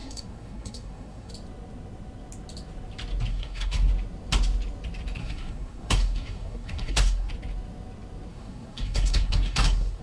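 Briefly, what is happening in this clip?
Computer keyboard typing.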